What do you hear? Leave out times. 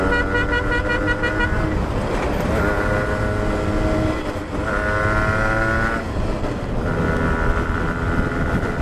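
Yamaha RX 100's two-stroke single-cylinder engine accelerating through the gears.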